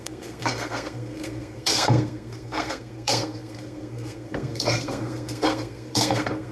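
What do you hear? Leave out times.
Metal spatula scraping and clinking against a wok while tossing a mass of mixed rice noodles and canton noodles: irregular strokes.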